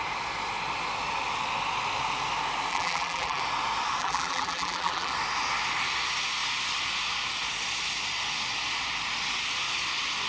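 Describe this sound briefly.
Turbine-powered Bell 412 scale model helicopter in flight, its turbine and rotor making a steady jet-like hiss and whine.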